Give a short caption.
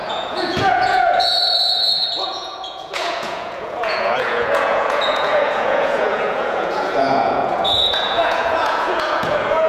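Live basketball play on a hardwood gym floor: a ball dribbling and bouncing, sneakers squeaking, and players' voices calling out, all echoing in a large, mostly empty gym.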